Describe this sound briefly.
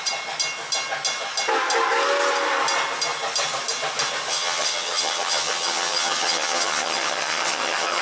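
South Australian Railways Rx-class steam locomotive approaching with a passenger train.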